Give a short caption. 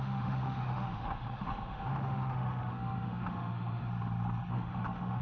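Motorcycle engine running under way with wind rushing over the microphone.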